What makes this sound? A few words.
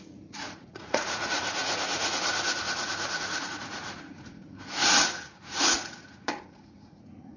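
beans on tray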